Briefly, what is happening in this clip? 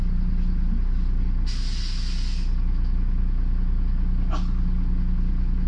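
Interior of a MAZ-105 articulated city bus under way.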